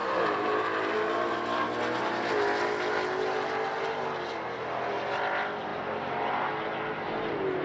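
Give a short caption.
Car engine at full throttle during a drag-strip run, its pitch climbing and dropping back several times as it shifts up through the gears.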